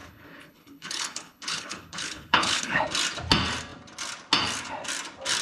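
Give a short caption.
Hand socket ratchet clicking rapidly as it is swung back and forth, tightening the bolt that fastens the battery ground cable to the steel chassis frame.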